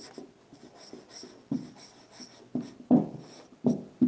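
Marker pen writing on a whiteboard: the felt tip squeaks faintly as it moves, with several short taps of the pen against the board in the second half.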